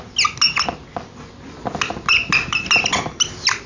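Whiteboard marker squeaking and scratching across the board in a run of short, high strokes as words are written and then underlined.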